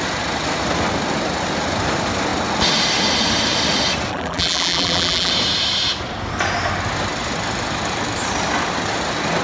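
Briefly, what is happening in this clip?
Robotic palletizing line running.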